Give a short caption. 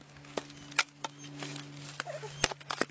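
Sharp, irregular taps and clacks of a plastic hockey stick knocking against crusted snow and a small ball, over a steady low hum.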